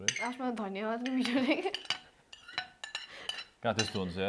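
Metal spoons clinking against ceramic plates as food is scooped and eaten, several short sharp clinks, under a woman's talking.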